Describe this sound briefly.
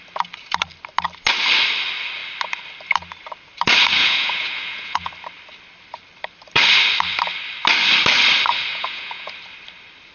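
Rifle shots on a long-range firing line.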